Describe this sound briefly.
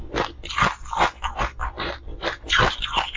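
Ice being bitten and chewed up close: frozen ice cracking and crunching between the teeth in rapid, continuous crunches, with louder bites now and then.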